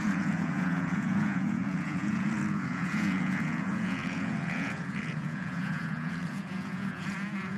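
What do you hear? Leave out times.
Motocross motorcycle engines running hard on the track, their pitch rising and falling continuously as they rev.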